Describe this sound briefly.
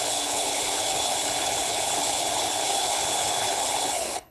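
Battery-powered IML resistance microdrill running with a steady whine as its needle-thin bit is reversed and drawn back out of the timber.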